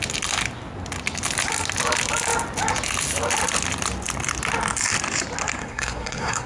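Plastic wrapper of a cereal snack bar crinkling and crackling as it is torn open by hand, in a run of short crackles, the sharpest a little past four and a half seconds in.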